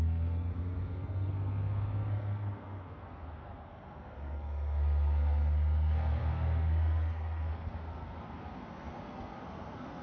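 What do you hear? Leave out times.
Cat C15 (6NZ) diesel in a Western Star 4900 truck pulling hard through the gears.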